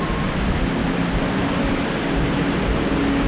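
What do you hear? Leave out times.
Steady outdoor background noise, mostly a fluctuating low rumble like wind on the microphone, with a faint hum underneath.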